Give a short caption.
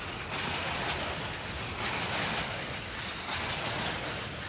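Freight train of boxcars rolling past, loud, its steel wheels clattering over the rail joints in a repeating rhythm.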